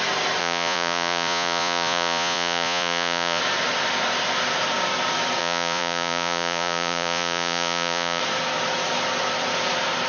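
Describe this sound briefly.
A job-site machine's engine running steadily, its pitch shifting slightly now and then.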